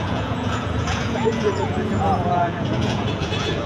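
Busy street-market background: a steady low rumble of traffic under people talking nearby.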